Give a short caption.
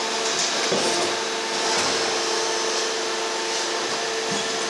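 Battenfeld plastic injection moulding machine running: a steady machine hum and whir with a few sharp clunks now and then.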